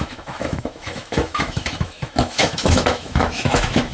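A steel shovel scraping into loose dirt and tipping soil and clods into a metal wheelbarrow, with irregular knocks and scrapes.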